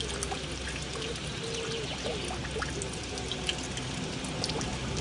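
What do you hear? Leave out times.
Small solar-powered fountain's water trickling and splashing faintly, with many little drips.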